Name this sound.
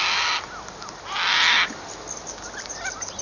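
cockatoo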